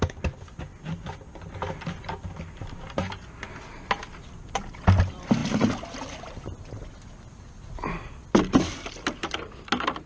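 A plastic bait bucket being dipped into water and filled, with water splashing and sloshing in it, and knocks and clicks from the bucket and its lid being handled.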